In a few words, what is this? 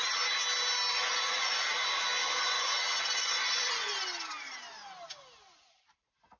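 router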